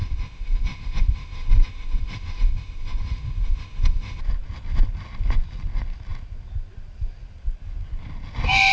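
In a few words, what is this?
horn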